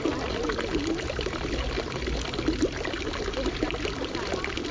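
Water running and splashing steadily, like a trickling outdoor fountain, with faint voices in the background.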